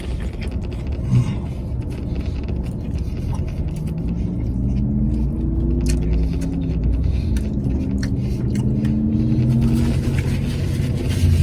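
Low vehicle engine rumble heard from inside a pickup truck's cab, the engine pitch shifting up and down through the middle and the rumble swelling louder near the end, with a few soft clicks.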